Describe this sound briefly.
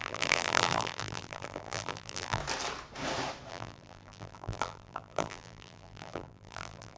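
Shiny gold wrapping paper being torn off a box by hand and crumpled, in an uneven run of crinkling and ripping with short pauses.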